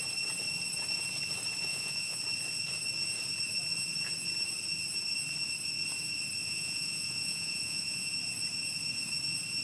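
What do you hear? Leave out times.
A steady, high-pitched insect drone: one unbroken whine with overtones, over a faint low rumble.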